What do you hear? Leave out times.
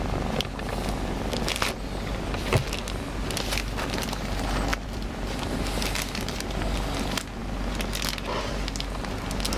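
Black-and-white cat purring steadily, a low even rumble, while being stroked, with crackling and clicking of hand and fur rubbing close to the microphone.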